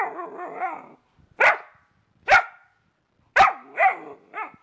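Chocolate Labrador retriever puppy barking on the "speak" command: a wavering cry for about a second, then five short barks at uneven gaps.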